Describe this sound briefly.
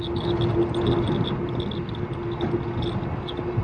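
Steady low rumble of a bicycle rolling along a paved path.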